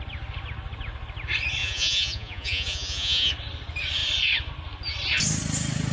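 A newborn macaque giving a run of about four short, raspy cries, starting about one and a half seconds in.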